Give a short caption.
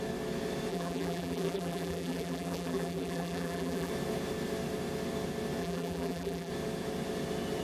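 Mercedes-Benz Citaro G articulated bus's OM 457 hLA diesel engine running steadily, heard from inside the passenger cabin as a low drone with a steady hum.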